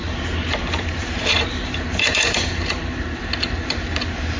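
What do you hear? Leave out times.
Hex key working a chainring bolt loose on a Wahoo KICKR Bike crank: a few scattered light metal clicks and taps.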